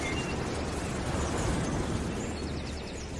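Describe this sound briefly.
Outdoor nature ambience.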